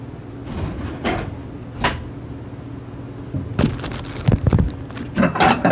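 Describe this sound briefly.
Plates and dishes clinking and clattering as a plate is fetched from the kitchen cupboard. A few light clicks and knocks come first.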